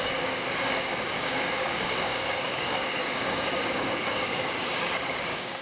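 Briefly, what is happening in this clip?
Container wagons of a long freight train rolling past close by, the wheels running on the rails with a steady whine and squeal.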